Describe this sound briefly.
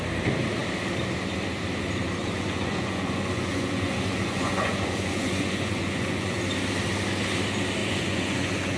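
Heavy diesel engines of a Caterpillar hydraulic excavator and a dump truck running steadily while the excavator loads soil into the truck, with a few knocks along the way.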